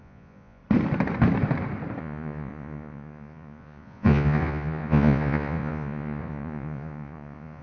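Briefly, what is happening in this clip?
Aerial firework shells bursting.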